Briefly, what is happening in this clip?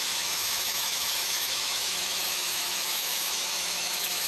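A steady, even hiss with a faint low hum beneath it, unbroken throughout.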